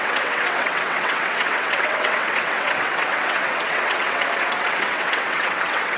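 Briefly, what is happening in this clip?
A large crowd giving a sustained standing ovation, clapping steadily throughout, with a few faint voices mixed in.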